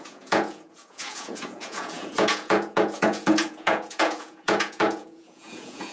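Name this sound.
sledgehammer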